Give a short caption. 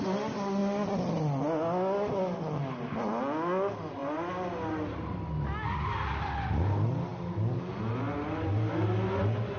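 BMW M3 drift car's engine revving hard up and down over and over as it drifts.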